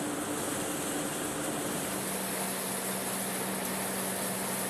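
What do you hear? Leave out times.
Match-factory machinery running steadily.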